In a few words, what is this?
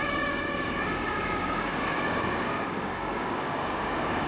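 siren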